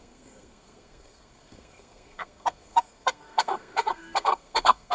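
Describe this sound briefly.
Chukar partridge giving its rally call.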